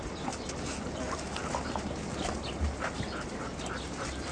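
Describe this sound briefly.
Dogs playing and scuffling on sandy ground: many short scrapes and taps from paws on dirt.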